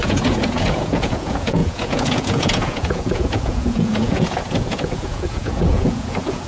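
Golf cart driving slowly over rough wooded ground: scattered clicks and knocks from the body and frame rattling over a low rumble of the tyres on the dirt and pine needles.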